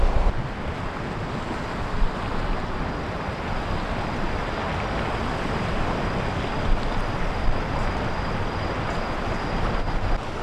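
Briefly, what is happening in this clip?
Sea surf washing on the shore with wind gusting on the microphone.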